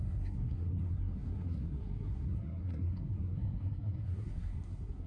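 Steady low rumble of a minivan's engine and road noise heard from inside the cabin while it drives.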